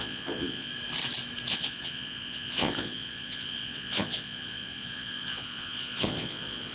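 Sharp metallic clicks and taps, some in quick pairs, as a Bunsen burner's gas valve and striker are worked to light it. Right at the end the gas flame catches with a steady rush.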